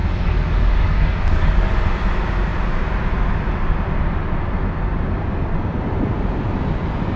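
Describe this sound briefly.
Steady, dense rumbling noise, heaviest in the low end.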